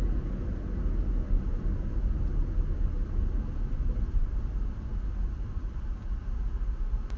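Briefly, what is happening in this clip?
A car driving along a road: a steady low rumble of tyre and engine noise that swells and eases a little.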